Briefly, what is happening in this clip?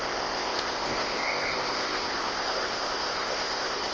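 River water flowing, a steady even noise with no change.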